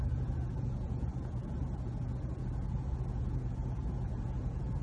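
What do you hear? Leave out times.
A car running, heard from inside the cabin: a steady low hum.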